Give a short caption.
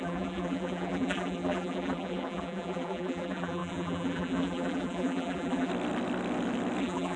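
Chevrolet Blazer engine with the muffler and back half of the exhaust cut off, heard from inside the cab as it pulls away from a stop.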